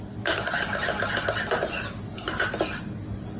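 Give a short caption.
Steel teaspoon stirring and scraping around a small stainless-steel bowl, mixing neutral gel with a little water.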